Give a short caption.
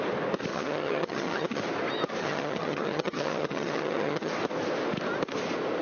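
Aerial fireworks going off in a continuous barrage.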